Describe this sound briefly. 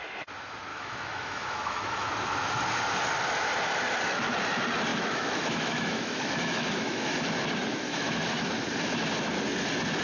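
Electric passenger train in Frecciabianca coaches passing close at speed, its wheels running on the rails.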